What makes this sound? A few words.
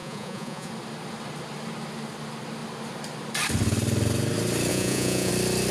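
ATV engine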